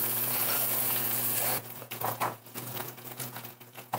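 Pecan praline, with brown sugar and butter caramelizing, sizzling softly in a small saucepan. The sizzle cuts off suddenly about two seconds in. A few faint scrapes and taps of a spatula follow as the mixture is scraped into a glass bowl.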